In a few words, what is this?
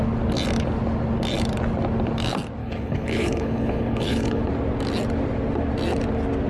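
ratchet wrench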